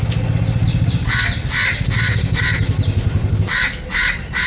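A crow cawing, four caws in a row and then three more after a short pause, over a low engine rumble that stops about three and a half seconds in.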